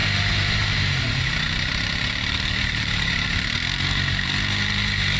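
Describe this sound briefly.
ATV engines: one idles steadily close by.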